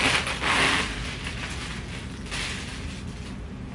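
Plastic packaging crinkling and rustling as a baby garment is pulled out and handled. It is loudest in the first second, with another burst about two and a half seconds in.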